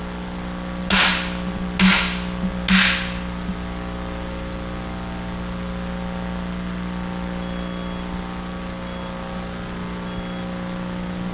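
Three sharp wooden clacks from a bamboo stick, evenly spaced less than a second apart, each with a short ringing tail: the traditional three strikes that signal the start of seated meditation. A faint steady hum follows.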